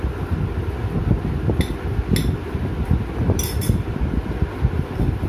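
A metal spoon knocking against a cut-glass bowl while flour is tipped out, giving four short clinks around two to four seconds in, over a steady low background rumble.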